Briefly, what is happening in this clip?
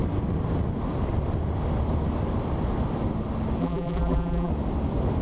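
Motorcycle riding at steady speed.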